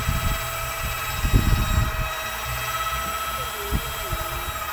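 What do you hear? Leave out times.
Corded electric drill with a mixing rod running at a steady speed, stirring a bucket of liquid dishwashing soap: a constant motor whine.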